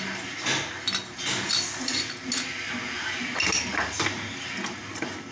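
Scattered light clinks and knocks of hard objects being handled, with a quick cluster of sharper, louder ones about two-thirds of the way through.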